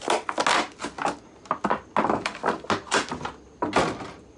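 Plastic and cardboard doll packaging crinkling and crackling as it is handled, a fast run of sharp rustles.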